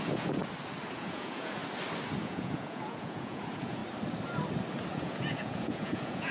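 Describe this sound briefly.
Ocean surf washing steadily onto a shallow beach.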